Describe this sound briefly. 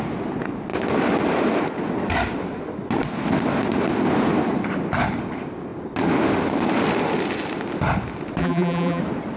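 Fireworks going off: a dense, unbroken crackle of rapid pops with frequent louder sharp bangs throughout.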